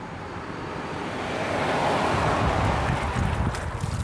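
A rush of wind- or surf-like noise that swells to a peak about two seconds in and then fades.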